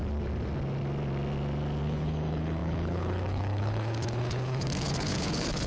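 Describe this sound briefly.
Triumph Trophy motorcycle engine heard on the move.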